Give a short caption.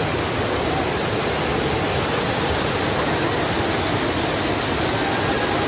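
Steady rushing of a large waterfall in heavy flood flow, white water pouring over wide rocky cascades. The sound is a continuous, even wash of water noise with no breaks.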